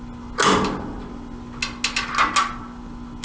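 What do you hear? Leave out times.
Metal clicks and clinks from a valve core removal tool on an air-conditioner service valve as it is turned to screw the Schrader valve core back in.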